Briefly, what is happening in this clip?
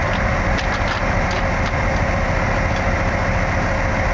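Crane truck's engine running steadily under load, powering the boom hydraulics during a lift.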